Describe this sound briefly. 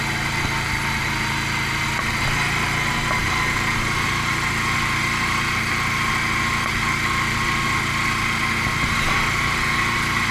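Can-Am ATV engine running steadily at trail speed.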